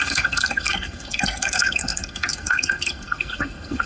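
Water dripping and splashing irregularly into a clear plastic water tank as it is filled from a jug, faint small splashes rather than a steady stream.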